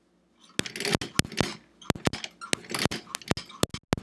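Sewing machine stitching slowly, each stitch a sharp click. The clicks start about a second in, irregular at first, and quicken to several a second near the end.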